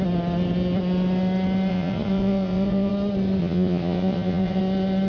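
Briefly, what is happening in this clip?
Racing kart's two-stroke engine at high revs, heard from on board, its note holding high and climbing slowly as the kart accelerates through the bends.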